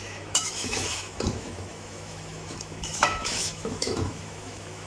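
A metal slotted spoon scraping and clinking against a metal pot as freshly steamed sweet rice is stirred and fluffed, in a few separate short scrapes.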